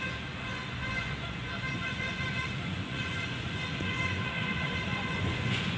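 Steady outdoor background rumble like distant road traffic, with a faint, steady high-pitched whine over it.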